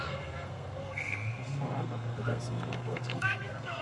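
Indistinct voices of spectators and players calling out across an outdoor football ground. There is a short high tone about half a second in and a low steady hum through the middle.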